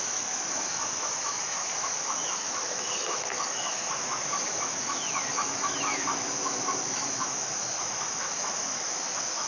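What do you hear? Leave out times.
Insects droning steadily in a high-pitched, unbroken chorus, with short falling bird chirps and a few brief bursts of bird calls scattered through it.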